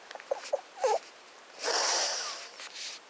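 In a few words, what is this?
kissing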